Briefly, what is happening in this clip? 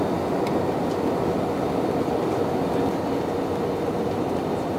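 Airliner cabin noise in flight: the steady rush of the jet engines and the air streaming past the fuselage, heard from a window seat, with a faint steady hum underneath.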